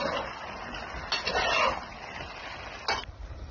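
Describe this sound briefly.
Broad metal spatulas scraping and clinking against a cast iron skillet as noodles and shrimp are tossed and stirred.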